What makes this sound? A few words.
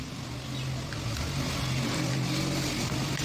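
prying tools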